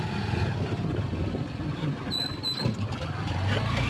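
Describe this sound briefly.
Motorcycle tricycle engine running steadily, heard from inside the sidecar while riding.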